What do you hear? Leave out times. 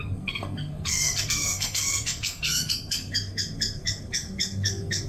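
Caged songbird singing in long phrases of rapid, repeated high notes, broken by short pauses.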